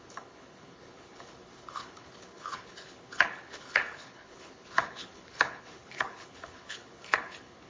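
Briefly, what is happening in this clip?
Kitchen knife slicing bitter melon on a wooden cutting board.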